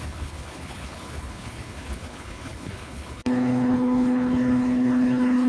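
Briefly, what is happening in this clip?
Wind and water noise with a low rumble over the open deck of the Pont-Aven ferry.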